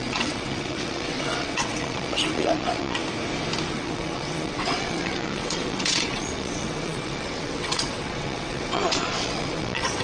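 Scattered light clicks and taps from the plastic heat shield of a scooter exhaust as it is handled and fitted over the muffler, with the sharpest click about five and a half seconds in. A faint steady hum runs underneath.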